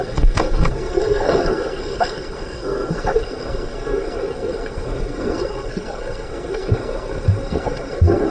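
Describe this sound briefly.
Underwater sound from a camera held below the surface.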